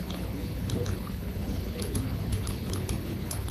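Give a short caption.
Small irregular clicks of the plastic push buttons on a CJB 119 siren control panel as fingers press and handle them, with no siren tone sounding.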